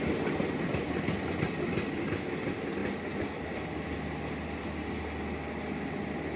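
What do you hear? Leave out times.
Garib Rath Express AC sleeper coaches rolling past on the track.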